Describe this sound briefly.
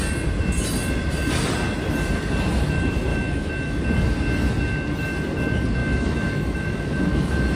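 Double-stack intermodal freight cars rolling steadily past: a continuous rumble and clatter of steel wheels on rail.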